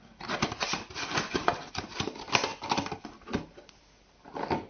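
Cardboard trading-card box being opened and handled: a quick run of light scraping, rustling and tapping of card stock that stops shortly before the end, with a couple more taps near the end.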